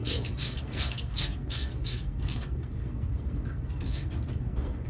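Hand socket ratchet clicking on the back-swings while a bolt on the engine is run in, about three strokes a second at first, then slower and fainter in the second half.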